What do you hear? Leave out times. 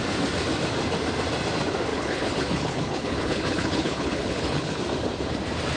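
Freight cars of a mixed freight train rolling past, steady wheel-on-rail noise.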